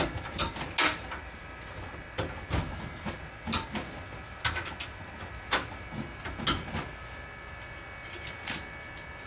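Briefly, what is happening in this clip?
Irregular plastic clicks and knocks of Ethernet cables being handled and plugged into a network switch inside a wall wiring panel.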